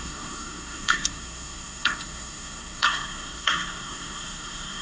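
Five short, sharp clicks about a second apart, the last two closer together, as keys are entered on a calculator.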